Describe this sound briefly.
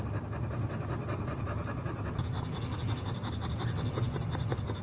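Boxer dog in labor panting rapidly and steadily through contractions.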